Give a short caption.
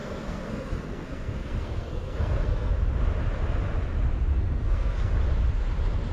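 Sea waves and wind.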